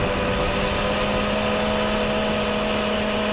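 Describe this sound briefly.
MJX Bugs 3 quadcopter's 2S-powered brushless motors and propellers whining steadily, heard from on board over a rush of air.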